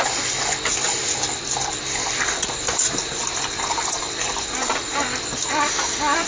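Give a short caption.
Siberian husky mother licking her newborn puppy.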